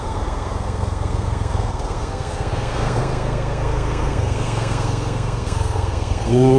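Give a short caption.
Motorcycle engine running steadily while riding.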